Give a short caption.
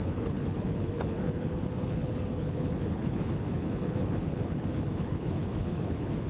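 Steady cabin noise of an Airbus A318 airliner landing: engine and airflow noise with a steady hum running through it.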